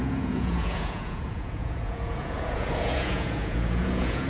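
Car engine hum and road noise heard from inside the cabin while driving, a steady low rumble with the engine note swelling briefly near the start and again near the end.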